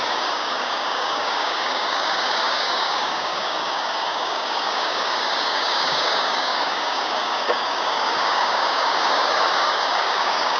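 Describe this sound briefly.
A jet of water spraying steadily against a stone wall and splashing off it, a constant loud hiss. The wall has a water-repellent treatment, so the water runs off the stone instead of soaking in.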